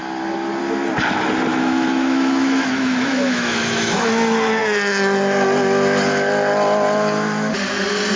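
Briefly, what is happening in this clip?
Hillclimb competition car engines at full throttle, the pitch rising and falling again and again as the drivers change gear and lift for corners.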